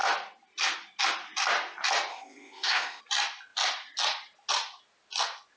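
Chef's knife slicing celery on a plastic cutting board: a steady run of cuts about two a second, with a short pause around two and a half seconds in, stopping near the end.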